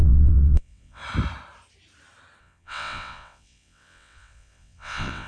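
A loud, deep droning sound cuts off suddenly just under half a second in. Then a person takes three audible breaths, about two seconds apart, in a quiet room.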